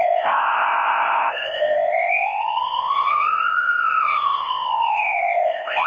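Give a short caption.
Police patrol car siren in a slow wail.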